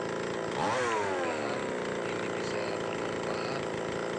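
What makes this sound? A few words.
chainsaw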